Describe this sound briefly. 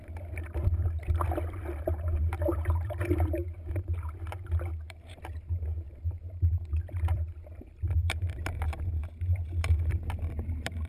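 Muffled underwater rumble and water sloshing picked up through a camera's waterproof housing as it moves through the water on a speargun, with scattered clicks and knocks.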